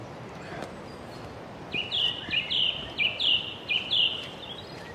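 A woodland songbird singing a quick phrase of paired notes, repeated about five times from about two seconds in, over a faint steady outdoor hiss.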